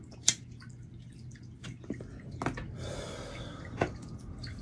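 A man lighting and smoking a cigarette: a sharp lighter click about half a second in, a few fainter clicks, and a soft breathy hiss of smoke around three seconds in, with another click at about four seconds.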